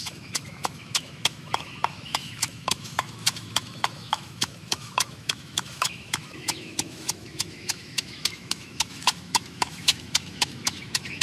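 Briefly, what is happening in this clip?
Wooden pestle pounding chillies, herbs and salt in a wooden mortar.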